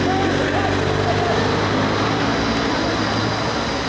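A steady low engine hum with voices of a crowd over it, a few calls in the first second or so.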